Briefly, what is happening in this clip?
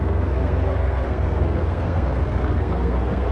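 Steady low drone of a paramotor's engine and propeller in flight, with wind rushing over the microphone.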